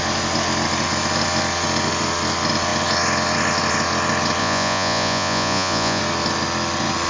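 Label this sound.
RC car engine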